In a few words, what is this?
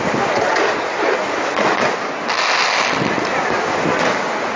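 fireworks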